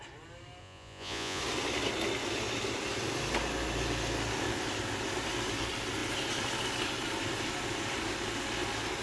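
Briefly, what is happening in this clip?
iRobot Roomba 780 robot vacuum starting to clean.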